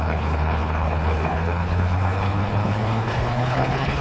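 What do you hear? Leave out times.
A pack of 100cc two-stroke kart engines at low speed: the onboard kart's engine runs at a steady low note while the surrounding karts rev up and down.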